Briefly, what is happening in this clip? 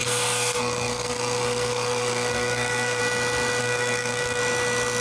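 A homemade high-voltage hairpin rig drives a microwave oven's AC fan motor, giving a steady electrical hum and whine.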